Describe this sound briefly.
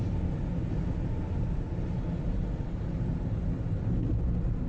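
A car driving along, heard from inside the cabin: a steady low engine and road rumble.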